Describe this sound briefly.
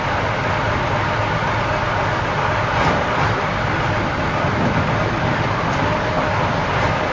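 A heavy diesel engine running steadily, with no revving.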